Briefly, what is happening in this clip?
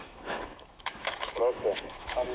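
Hurried footsteps on concrete and loose gravel with clattering gear and handling rumble on a body-worn camera, a run of sharp clicks and knocks, with a few short indistinct voices.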